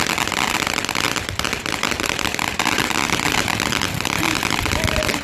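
Ground firework spraying crackling sparks: a dense, rapid run of small pops that drops off sharply near the end.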